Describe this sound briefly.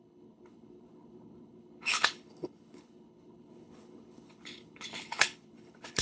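Sharp clicks and clacks of hard plastic pistol parts and case fittings being handled, in several separate bunches, with a steady faint hum underneath.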